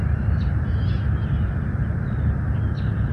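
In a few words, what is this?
birds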